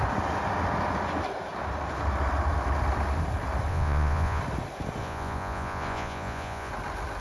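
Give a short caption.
John Deere loader tractor's engine running as it drives and works its grapple.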